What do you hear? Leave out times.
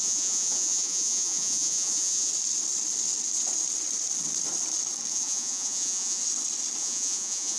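MIG welding arc running steadily on a steel plate at about 330 A and 32 V.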